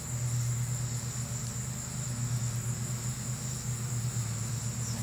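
Steady high-pitched chirring of insects, with a steady low hum underneath.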